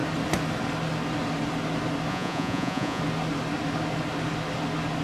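Steady low hum and hiss of background machinery, like a fan, with a single light click about half a second in.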